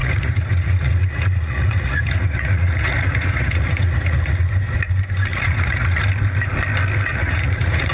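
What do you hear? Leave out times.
Wind rushing over the camera microphone and tyres hissing on wet asphalt as a tricycle rolls fast downhill.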